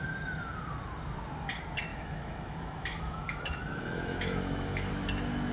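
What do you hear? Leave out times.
An emergency-vehicle siren wailing slowly up and down, about three rises and falls.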